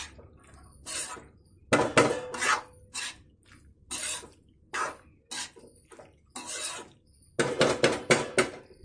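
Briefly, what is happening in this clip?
Steel spatula scraping and clinking against a metal wok while stirring macaroni through tomato masala, in quick irregular strokes.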